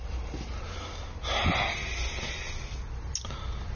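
A person breathing out close to the microphone over a low steady hum, then a single sharp click.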